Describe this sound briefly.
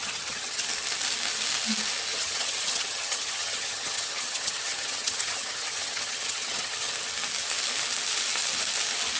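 Beef smash-burger patties frying in hot oil in a frying pan: a steady high sizzle.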